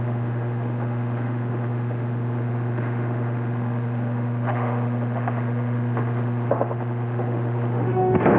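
A steady low hum, with a few faint knocks about four and a half and six and a half seconds in.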